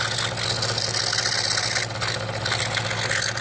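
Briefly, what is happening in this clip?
Scroll saw running with a fine number 3 blade, cutting walnut: a steady motor hum under the hiss of the blade sawing through the wood. It cuts off abruptly in five short gaps.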